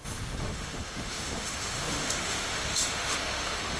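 Steady outdoor rumble of a heavy vehicle such as a truck running nearby, starting abruptly just after the start, with a few faint clicks.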